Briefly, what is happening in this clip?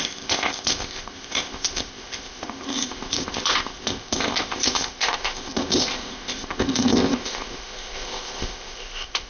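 Thin wooden fins cut into a block, bent and flicked by fingertips, snapping back with irregular dry clicks and short rattling runs.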